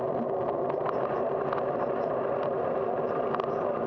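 Steady rolling noise of a bicycle ride picked up by a handlebar-mounted camera: tyre and wind noise, with a few faint ticks scattered through.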